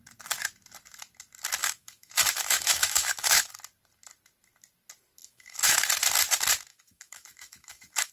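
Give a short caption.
Plastic 3x3 speed cube being turned by fingers: fast runs of clicking layer turns as algorithms are executed, in several bursts with scattered single turns and short pauses between.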